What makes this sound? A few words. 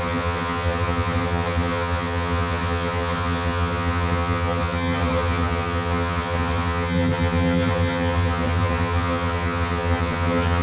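bee swarm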